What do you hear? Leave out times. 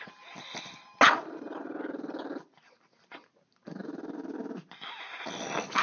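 Small dog growling while guarding its food.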